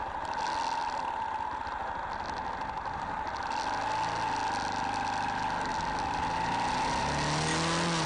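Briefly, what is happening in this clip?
Armstrong MT500 military motorcycle's single-cylinder Rotax engine running under way, heard from on the bike with wind rush.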